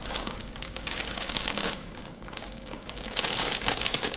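A snack packet crinkling and rustling as a hand rummages in it, in a quick run of small crackles.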